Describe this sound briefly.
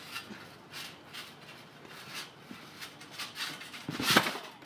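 A trampoline mat and its springs creaking, rubbing and knocking under people scuffling on it.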